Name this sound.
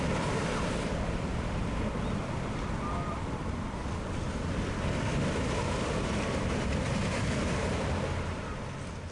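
ocean surf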